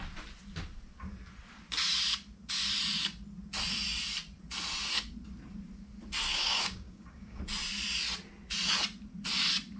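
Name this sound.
spray can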